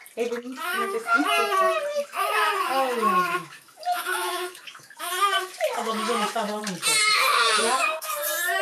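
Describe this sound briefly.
Newborn baby crying in high, wavering wails during a bath, with water poured over it from a plastic jug.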